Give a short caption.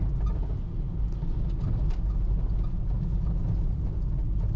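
Noise inside a moving car's cabin: a loud, steady low rumble of engine and road.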